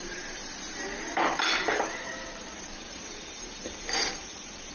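Steel slotted skimmer clinking against the pan and bowl while fried green peas are scooped out of the oil: two sharp clinks about one and a half seconds in, then a softer one, and a few more near the end.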